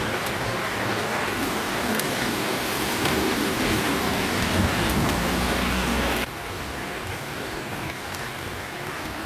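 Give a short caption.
Steady rain falling, with a wood fire crackling and now and then a sharp pop.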